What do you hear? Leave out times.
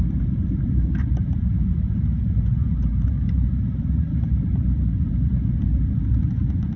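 Steady low rumble of a jet airliner's cabin on descent, engine and airflow noise heard from a seat over the wing.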